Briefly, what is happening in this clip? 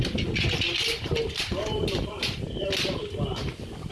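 Several sharp, irregular metal clicks and clanks from a steel mesh utility cart's frame being handled and a hand tool knocking against its fittings.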